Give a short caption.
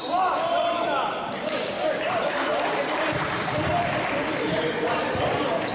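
Basketball game in a large gym: a ball repeatedly bouncing on the hardwood floor, with players and coaches calling out over the play, all carrying in the hall's echo.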